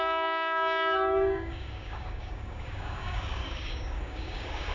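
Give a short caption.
Diesel freight locomotive's two-tone horn.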